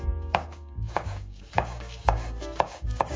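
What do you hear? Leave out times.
Chef's knife cutting a red chili pepper on a bamboo cutting board.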